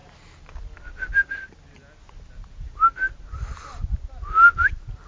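Four short, soft whistled notes, some held level and some gliding upward, over a faint low rumble.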